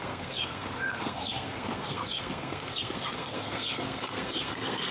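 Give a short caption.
A bird calling over and over.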